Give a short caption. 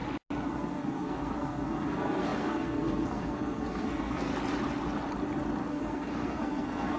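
Steady low hum of a small high-speed passenger boat's engine idling while moored.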